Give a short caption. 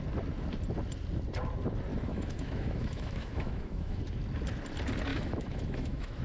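Wind buffeting a camera microphone on a moving bicycle, a steady low rumble throughout, with frequent short knocks and rattles from the bike over rough ground.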